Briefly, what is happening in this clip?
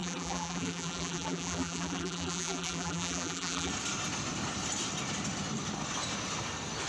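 Passenger train rolling through a station: a steady running noise of wheels on the rails that holds even throughout.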